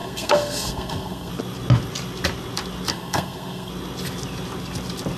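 A few sharp knocks and lighter clicks of a pry bar, a jack stand and a refrigerator's levelling leg being handled at the fridge's base. The loudest knock comes about one and a half seconds in, over a faint steady low hum.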